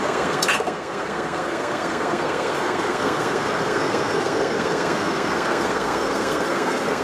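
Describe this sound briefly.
Machine-shop noise from CNC lathes turning carbon-steel flanges.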